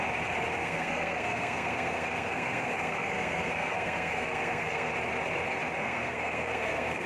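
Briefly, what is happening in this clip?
Compact tractor's engine running steadily under load while it pulls a disc plough through dry paddy soil.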